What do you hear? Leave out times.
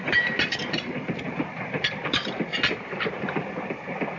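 Running noise of a moving railway dining car.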